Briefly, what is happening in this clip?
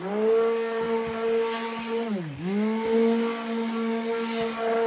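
Handheld stick blender motor running with a steady whine as it whips thick homemade soap paste.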